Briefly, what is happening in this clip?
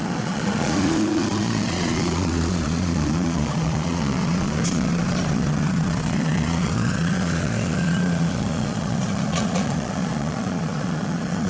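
Diesel engines of a hydraulic mini excavator and a loaded dump truck running steadily, the engine note rising and falling as the excavator works, mixed with passing road traffic.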